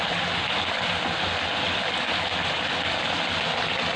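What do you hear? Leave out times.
Urad dal pepper vadas deep-frying in hot oil: a steady sizzle with fine crackling as the oil bubbles hard around them while they are still cooking through.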